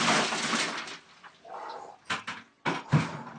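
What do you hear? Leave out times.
A bucket of ice water poured over a person in a tiled shower stall.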